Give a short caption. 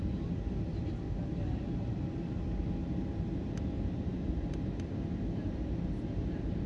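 Steady cabin noise inside an Airbus A320 descending on approach: an even low rumble of the jet engines and airflow.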